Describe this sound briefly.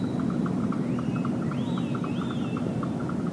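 Handler's whistle commands to a working sheepdog: short rising-and-falling whistles in groups of two or three.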